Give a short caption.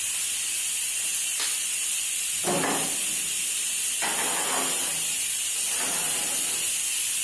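Metal oven door of a gas stove opened, a metal baking tray slid in and the door shut: a few short clanks and scrapes.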